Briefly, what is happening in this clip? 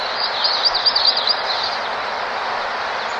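Small birds chirping over a steady rushing hiss.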